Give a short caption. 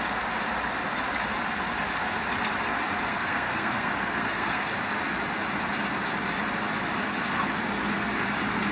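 JCB Fastrac 4220 tractor's six-cylinder diesel engine running steadily under load while pulling a reversible plough through the soil.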